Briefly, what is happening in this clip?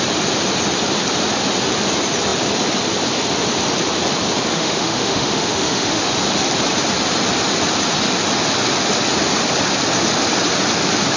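Shallow river running steadily over stones.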